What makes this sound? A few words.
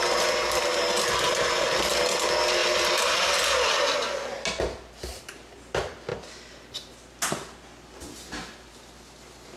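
hand mixer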